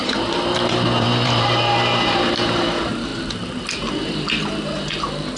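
Close eating sounds of rice and pork with bamboo shoots eaten by hand: short sharp wet clicks of chewing and lip smacking, with fingers squishing rice on the plates. A low steady hum joins about half a second in and fades after a couple of seconds.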